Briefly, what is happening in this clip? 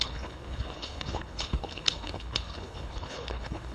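Close-miked mouth sounds of chewing raw leafy greens with fried fish: irregular sharp crunchy clicks and smacks, with some rustling of leaves handled by hand.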